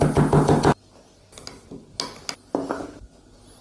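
Kitchen knife rapidly chopping fresh parsley on a wooden cutting board: a quick run of sharp knocks in the first second, followed by a few softer, scattered knocks.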